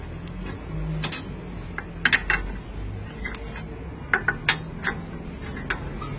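L-shaped wheel wrench clicking and clinking in a wheel bolt as the bolt is spun out by hand, in irregular sharp metallic ticks, with a small cluster about two seconds in and several more near the end.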